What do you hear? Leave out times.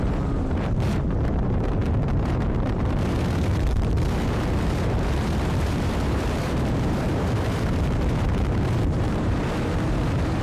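Strong wind buffeting the microphone of a moving small motor vehicle.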